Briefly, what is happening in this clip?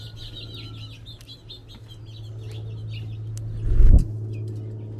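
House finches twittering in rapid high chirps over a steady low hum.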